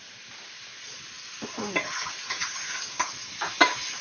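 Sausage sizzling in a frying pan, with a utensil scraping and knocking against the pan several times from about two seconds in as the meat is stirred and broken up.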